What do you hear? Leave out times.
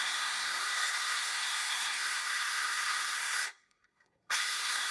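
Cordless circular saw running and cutting through an oak board, its motor whine wavering in pitch as the blade is loaded.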